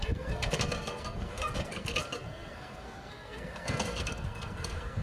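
CargoMaster Vario electric stairclimber carrying a fridge up concrete steps: its motor whines, rising and falling in pitch as the climbing mechanism cycles. Bursts of clicks and knocks come about every one to two seconds as it steps up each stair.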